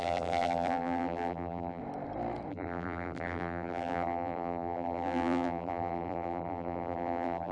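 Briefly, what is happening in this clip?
Motocross dirt bike engine revving hard, the pitch climbing again and again as it accelerates and shifts gear, heard from a camera mounted on the bike, with wind rush and sharp knocks from the rough track.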